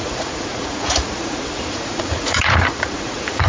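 Chef's knife cutting through a whole pumpkin on a wooden cutting board: scattered knocks of the blade and rind against the board, the loudest cluster about two and a half seconds in as the pumpkin comes apart, and a sharp knock near the end.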